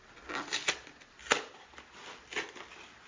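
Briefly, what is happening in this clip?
A small cardboard box being handled and pried at by hand: a series of irregular sharp knocks and short cardboard scrapes as the flaps are worked on.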